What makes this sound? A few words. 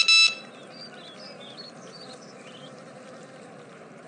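ambience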